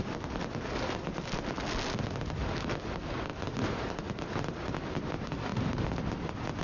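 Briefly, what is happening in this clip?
Fireworks display going off without a break.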